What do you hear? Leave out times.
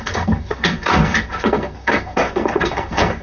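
Hands working in a Honda Civic's engine bay: irregular clicks, knocks and clatters of plastic and metal parts being handled and pulled loose, with a faint steady low hum underneath.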